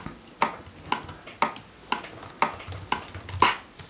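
A sampled bass drum and snare from the Tidal live-coding pattern "bd sn", alternating in a steady loop at about two hits a second.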